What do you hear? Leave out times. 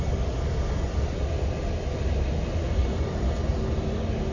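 Cabin noise of a Bombardier CRJ-700 regional jet during its landing: a steady low rumble from its rear-mounted turbofan engines and the airflow.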